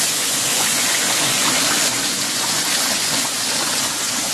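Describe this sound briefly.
Whole gourami deep-frying in hot oil in an aluminium wok: a steady sizzle, with a couple of light knocks of the spatula against the pan.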